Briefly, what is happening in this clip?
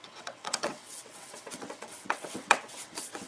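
Hand screwdriver driving screws into the plastic frame of a Stihl backpack blower: irregular clicks, scrapes and rubbing of the tool and plastic parts.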